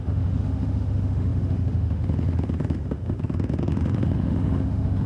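Harley-Davidson Road Glide V-twin with a TBR aftermarket exhaust, running steadily at low revs as the bike rolls slowly, heard from the rider's seat.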